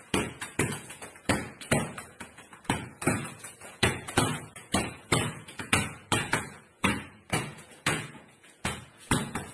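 A football being kicked repeatedly against a wall and rebounding, a steady run of sharp thuds at about two to three a second, with a short echo off the tiled room.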